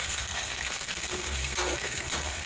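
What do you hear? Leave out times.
Garlic fried rice sizzling in a wok while a spatula turns and scrapes it, with sharp clacks of the spatula against the pan.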